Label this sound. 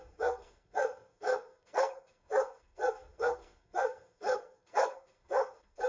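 dog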